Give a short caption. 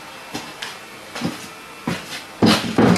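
Cast-iron brake caliper parts handled and set down on the floor of a blasting cabinet: scattered knocks.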